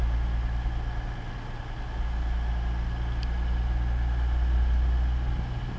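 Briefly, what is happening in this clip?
Diesel passenger train's engines running at a platform.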